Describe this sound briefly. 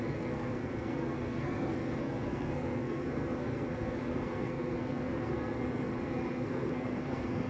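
Car driving at steady speed, heard from inside the cabin: a steady engine drone over road and tyre noise.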